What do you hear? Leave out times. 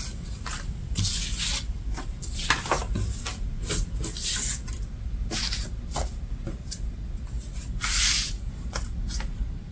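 Loose vintage paper scraps rustling and sliding as hands pick them up and lay them down, a series of soft rustles with a few light taps.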